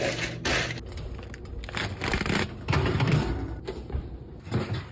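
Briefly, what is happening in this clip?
Kitchen handling sounds.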